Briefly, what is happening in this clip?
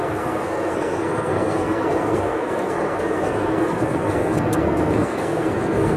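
Steady road and engine noise heard from inside a car cruising along a highway, with tyre and wind noise and no change in pace.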